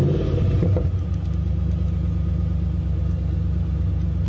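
A vehicle engine just fired up, flaring unsteadily for about the first second, then settling into a steady low idle.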